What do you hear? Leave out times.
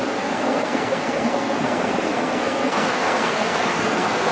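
River water flowing steadily over stones.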